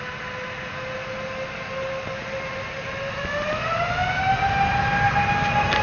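Airbus A350-1000's Rolls-Royce Trent XWB jet engines on the runway: a steady whine that rises in pitch about three to four seconds in and then holds, while the low rumble grows louder as thrust increases.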